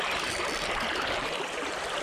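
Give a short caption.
Water of a small stream flowing steadily.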